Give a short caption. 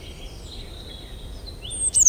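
Songbird singing in several bursts of high chirps and quick warbling trills.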